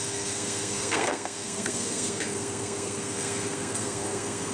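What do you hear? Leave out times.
Dosa sizzling on a hot flat steel griddle while metal utensils scrape and tap against the plate.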